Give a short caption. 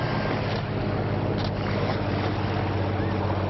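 A steady low engine drone running at an even speed throughout.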